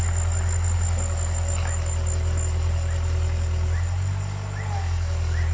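Caterpillar 305.5E2 mini excavator's diesel engine running steadily under work, its note dipping briefly about four seconds in. Insects chirp faintly behind it: a high whine that fades in the first seconds and short repeated chirps near the end.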